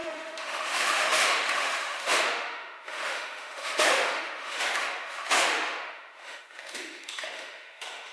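Fabric play tunnel rustling as small plastic toys are shaken out of it and rattle onto the floor, with several louder clattering surges.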